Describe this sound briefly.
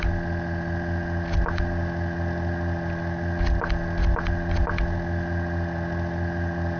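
About seven single sharp clicks at uneven spacing, from stepping through chess moves on a computer, over a steady electrical hum with a faint high tone.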